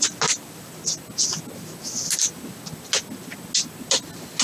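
Trading cards being handled: scattered light clicks and taps with a few short rustles, irregularly spaced.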